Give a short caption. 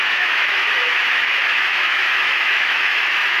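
Heavy rain pouring down, a steady hiss.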